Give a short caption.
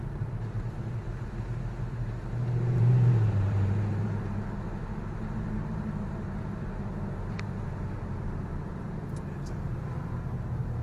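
Mercedes SLK 55 AMG's V8 running as the open-top car drives along, under steady road and wind noise.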